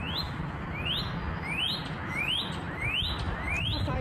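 Northern cardinal singing a series of upslurred whistles, each note rising quickly in pitch, repeated about every 0.7 seconds, six times in a row.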